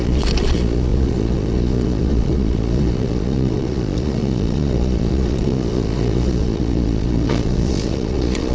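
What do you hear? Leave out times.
Steady low electrical machine hum.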